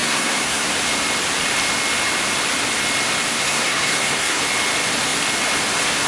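Steady rushing of water from a swimming pool's wall spout and overflow gutter, with a faint, steady high whine running through it.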